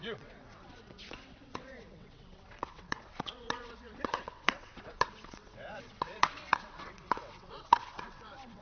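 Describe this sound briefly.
Irregular sharp pops of pickleball paddles hitting a plastic ball, coming in clusters.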